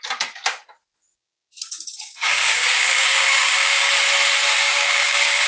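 Food processor chopping cilantro chimichurri ingredients: a few clicks and knocks, then the motor starts about two and a half seconds in and runs with a steady whir.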